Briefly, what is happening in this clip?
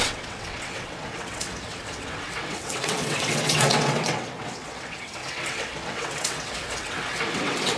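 Tap water running into a bathroom sink and gurgling down the drain.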